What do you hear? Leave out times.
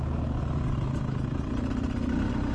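Dirt bike engine running close-up while under way, its note shifting as the throttle opens and closes.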